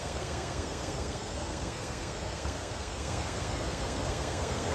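Steady rushing of the Tully River's whitewater rapids heard through the rainforest, growing slightly louder toward the end.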